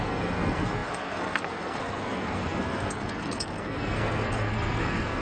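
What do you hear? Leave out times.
Rustling and rubbing of ribbed shirt fabric against a phone's microphone, over a steady low rumble of vehicle traffic, with a few faint clicks.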